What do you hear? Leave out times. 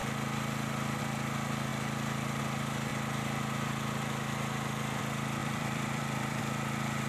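FTG 7700E petrol generator's 13.5 hp engine running at a steady speed, an even, unchanging hum.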